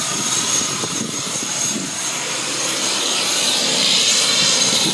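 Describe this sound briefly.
Single Pratt & Whitney PT6A turboprop of a Cessna 208B Grand Caravan running as the plane rolls along the runway after landing.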